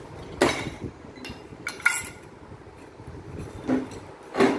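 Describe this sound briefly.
Kitchen utensils and dishes being handled: scattered clinks and knocks.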